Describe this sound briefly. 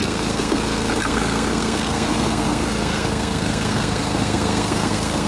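Handheld power tampers running steadily as they pack ballast stone down under concrete sleepers at a railway switch, a continuous mechanical drone.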